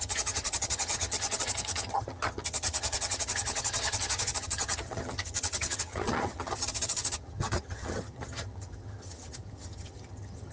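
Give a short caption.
Aerosol spray paint can hissing in several bursts, much of it in rapid, even pulses.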